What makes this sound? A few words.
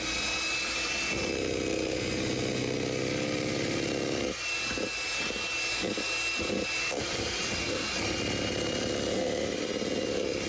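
hand mixer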